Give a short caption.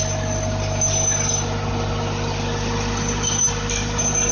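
Steel washers clinking against the anchor bolts and base plate of a steel pole as they are fitted, several short sharp metallic clinks, over a steady low engine hum.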